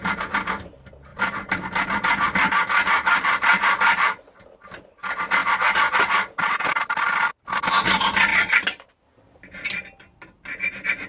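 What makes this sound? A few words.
metal file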